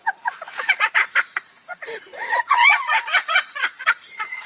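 Salmon-crested (Moluccan) cockatoo imitating human laughter: a quick run of short chuckling calls, loudest about two and a half to three seconds in.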